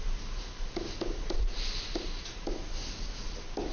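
Stylus writing on a tablet screen: a string of light taps and faint scratches as words are handwritten.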